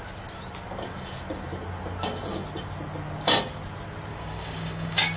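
A cooking utensil knocking and scraping against a pan while shrimp are stir-fried in oil. The sharpest clank comes a little under three and a half seconds in, with several quicker ones near the end, over a steady low hum.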